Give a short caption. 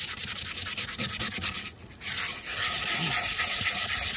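Hand abrasive being scrubbed over the rough inside of a cast iron skillet.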